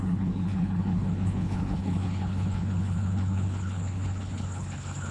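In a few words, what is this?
car engine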